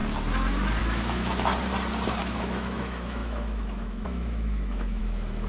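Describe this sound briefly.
An engine runs steadily while logs are worked on a homemade hydraulic log splitter.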